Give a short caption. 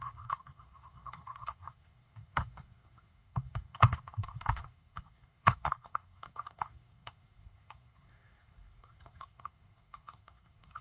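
Fingernails tapping on the plastic shell of a computer mouse in quick, irregular runs of sharp clicks.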